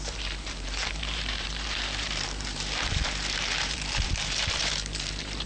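Clear plastic bag crinkling and rustling as hands handle it, with a few soft knocks in the second half.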